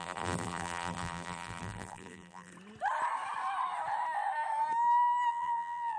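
Water splashing as a boy drops into a pool, then, about two and a half seconds in, a long, high-pitched scream from him held at a steady pitch for about four seconds.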